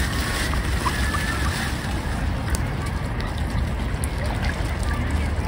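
Steady low outdoor background rumble with a few faint, short high sounds over it.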